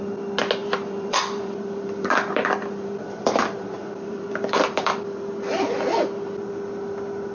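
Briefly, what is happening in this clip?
Hands handling a zippered denim bag: short rustles and clicks of denim and zipper, over a steady low hum.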